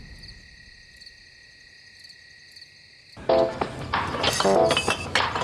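Crickets chirping steadily and faintly; then, about three seconds in, empty glass wine bottles clink and knock against each other in a cardboard box as one is pulled out, with short ringing glass tones.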